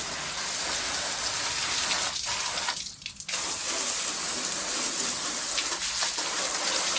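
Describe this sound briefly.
Water spraying from a garden hose's trigger nozzle onto a van's windows and bodywork: a steady rushing spray that cuts out briefly a few times.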